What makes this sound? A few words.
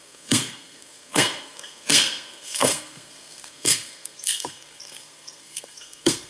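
wood chopping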